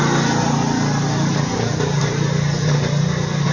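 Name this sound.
vehicle engine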